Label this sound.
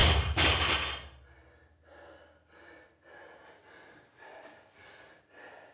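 barbell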